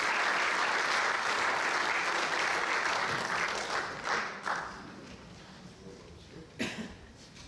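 Audience applauding, the applause dying away about three and a half to four and a half seconds in, leaving a few scattered claps and knocks.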